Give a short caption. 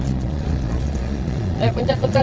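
Steady engine and road rumble inside a moving car's cabin, with brief snatches of voices now and then.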